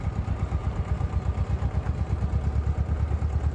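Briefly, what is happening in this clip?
Fiat U25 tractor engine running at low speed while towing a loaded wagon, a steady, rapid beat of firing pulses.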